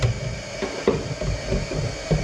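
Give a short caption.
Drain snake being worked in a grease-clogged kitchen sink drain.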